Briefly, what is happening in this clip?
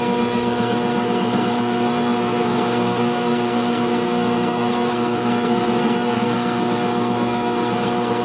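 Electric motor of a gem-cutting rig running steadily, spinning the cutting disc while a blue gemstone is cut against it: a constant hum with no change in speed.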